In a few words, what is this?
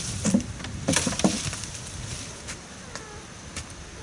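bamboo poles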